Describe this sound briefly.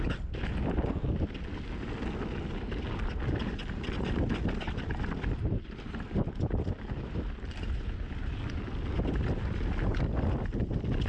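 Mountain bike riding fast down a rocky, rooty dirt trail: wind buffets the microphone in a steady low rumble, with constant rattling and clacking from the bike as it runs over rocks and roots.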